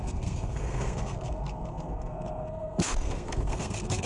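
Car crash on a snowy road: steady road and wind noise, then a loud impact about three seconds in, followed by a few smaller knocks and rattles before the sound cuts off abruptly.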